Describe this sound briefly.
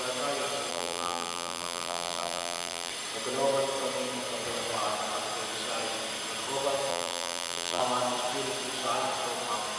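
Voices singing a hymn in long, held phrases with short breaks between them, over a steady background hiss.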